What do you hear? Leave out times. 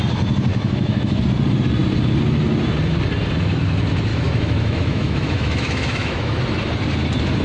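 Steady street noise from motor traffic: a continuous low rumble.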